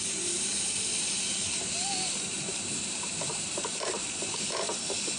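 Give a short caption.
Tiny electric gear motors of a micro-scale RC Liebherr 974 excavator model whining faintly under a steady hiss.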